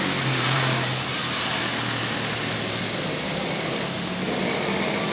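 A motor vehicle's engine running, a low drone that swells about half a second in, over steady street noise.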